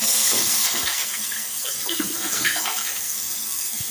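Kitchen tap turned on, its water running steadily into a stainless steel sink while hands are rinsed under the stream.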